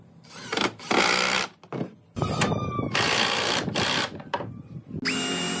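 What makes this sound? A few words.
power drill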